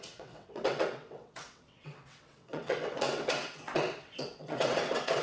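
Hard plastic parts of a Bosch Tassimo coffee pod machine being handled and fitted by hand: a run of clicks, knocks and clatters.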